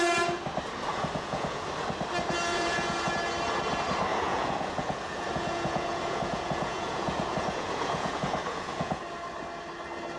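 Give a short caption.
The WAP-4 electric locomotive's horn sounds a long, nearly continuous blast with a couple of brief breaks, growing louder as it approaches.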